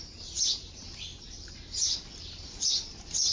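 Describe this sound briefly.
A small bird chirping over and over.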